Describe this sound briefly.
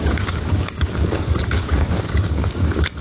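Wind buffeting the camera microphone: a loud, uneven low rumble with scattered small clicks and knocks from handling.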